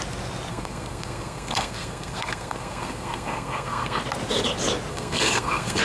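Rottweiler puppy chewing and mouthing its toys: scattered small clicks, with short breathy sounds coming more often in the last couple of seconds.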